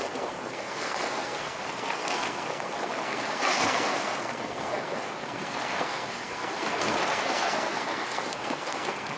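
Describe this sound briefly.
Ocean waves breaking on a beach.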